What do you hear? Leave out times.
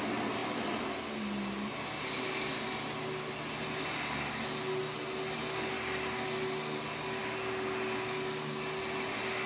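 Hoover Futura upright vacuum cleaner switched on suddenly and running loud with a steady motor hum and a high whine. The sound swells and dips in a slow rhythm as it is pushed back and forth over carpet.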